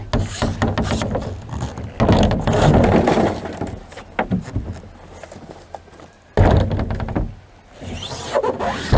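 Plastic wheelie bins being handled: rubbish tipped and tumbling from one bin into another, with irregular knocks and thumps of the bin bodies and lids. A sudden loud bang comes about six and a half seconds in, and another hit near the end.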